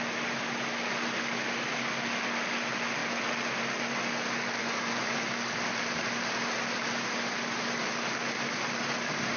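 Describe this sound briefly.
Heavy thunderstorm rain pouring steadily, a constant even hiss.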